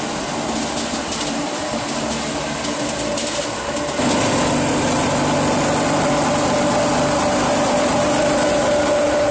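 A screw conveyor's electric motor and worm gearbox running steadily as the conveyor carries feed mash into the pellet mill's hopper: a steady machine hum with several constant tones. It grows louder and fuller about halfway through, with light rattling ticks before that.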